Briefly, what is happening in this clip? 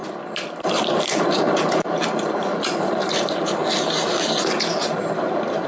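Close-up eating sounds: wet chewing, chopsticks and utensils clicking against dishes.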